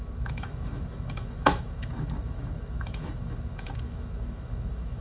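Computer keyboard keys and mouse buttons clicking at uneven intervals, about a dozen clicks with one louder near one and a half seconds in, over a low steady hum.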